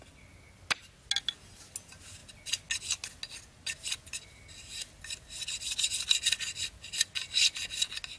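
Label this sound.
machete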